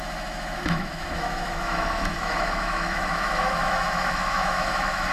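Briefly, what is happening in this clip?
Gehl 4640 skid steer's diesel engine running steadily under load while it pushes snow, heard from the operator's seat.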